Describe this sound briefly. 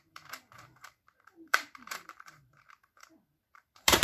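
Plastic Sengso Rubik's clock puzzle being worked by hand: single sharp clicks as pins are pressed and wheels are turned.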